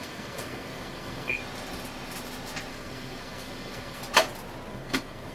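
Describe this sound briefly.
Inside a Hino Selega HD coach.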